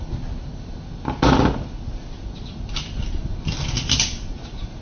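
A flush cutter and a diecast toy car being set down on a cutting mat: one sharp knock about one and a half seconds in, then a few lighter clicks and rustles between three and four seconds in.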